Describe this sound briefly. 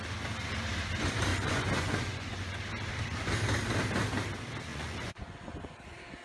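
A diesel freight locomotive passes close by with a loud, steady engine drone and wheels clattering over the rails.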